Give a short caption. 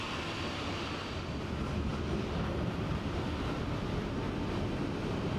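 Freight train of loaded coal hopper cars rolling past, a steady rumble and rattle of steel wheels on rail.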